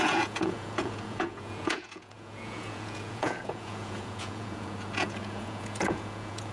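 About half a dozen sharp knocks and cracks as a partly sawn iron-epidote rock is broken apart along its saw cut, the loudest about one and a half seconds in, over a faint low hum.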